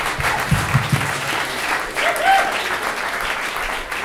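Audience applauding in a steady clatter of hand claps, with a few brief voices calling out. A few low thumps come about a second in.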